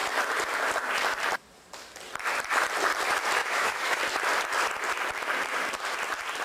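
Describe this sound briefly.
Audience applauding.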